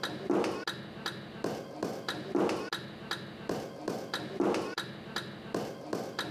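A beat built from recorded everyday noises: sharp taps and knocks in an even, repeating rhythm, about three hits a second, with a fuller, ringing hit about every two seconds.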